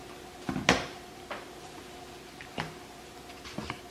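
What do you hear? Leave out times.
A stick blender being handled and switched off for a rest: a few sharp clicks and knocks as the motor body is unclipped from the blending shaft and set down on a stone board.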